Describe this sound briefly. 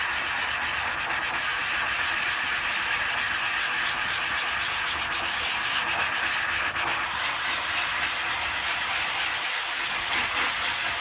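Silicon carbide grit being ground by hand between a grinder and a glass plate, a steady gritty scrubbing as the glass is frosted into a ground-glass focusing screen.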